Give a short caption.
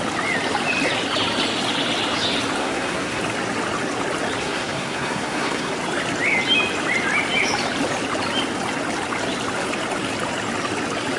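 Steady flowing water, like a stream.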